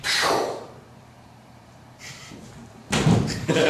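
A short hissing burst just after the start, a quiet pause, then a heavy thud on the stage floor about three seconds in, followed by audience noise.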